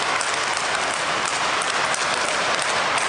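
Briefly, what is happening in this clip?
Continuous, even clatter of clapping mixed with rapid sharp racket strikes on a tethered speedball ball.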